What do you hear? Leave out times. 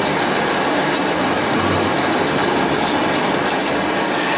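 Kasto PBA 320/460 AV automatic horizontal bandsaw running: a steady mechanical rattle and hiss.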